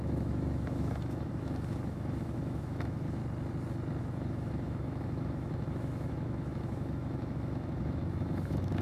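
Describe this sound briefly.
Steady low running hum of a city bus standing at a stop, heard from inside the cabin.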